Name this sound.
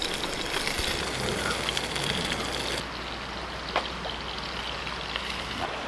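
stream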